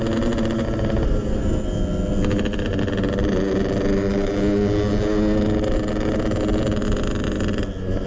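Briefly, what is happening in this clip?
Yamaha RX-King two-stroke motorcycle engine running under steady throttle while riding, with wind and road noise.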